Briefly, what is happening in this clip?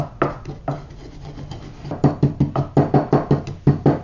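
Wooden pestle grinding cumin and coriander seed with paprika in a wooden mortar.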